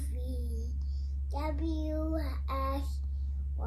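A young girl singing in short phrases of held, pitched notes with brief pauses between them, over a steady low hum.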